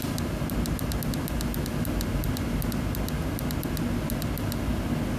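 A rapid run of small, sharp clicks, about five a second for some four seconds, from the push buttons of a homemade PIC18F4520 infrared remote being pressed over and over to switch a projector off. A steady low hum runs underneath.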